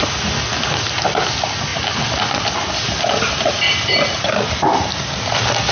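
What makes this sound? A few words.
dishes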